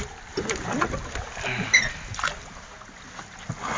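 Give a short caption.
A paddle working the water beside a small boat, with light splashing and scattered knocks.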